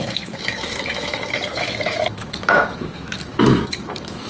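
A drink being poured into a glass, a steady pouring sound for about two seconds, followed by two short louder sounds.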